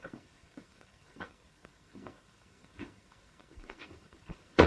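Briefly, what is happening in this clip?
Knocking on a wooden front door.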